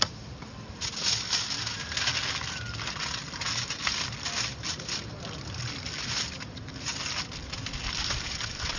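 Aluminium foil crinkling and crackling as it is folded by hand around pieces of marinated chicken, starting about half a second in and coming and going in waves.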